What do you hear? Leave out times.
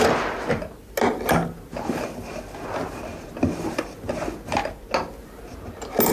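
Hand-operated sewing machine running in two short runs of stitching.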